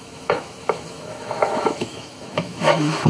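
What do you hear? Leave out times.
Knife cutting a slab of soft pandan jelly cake in a glass baking dish: scattered sharp clicks and taps of the blade against the glass.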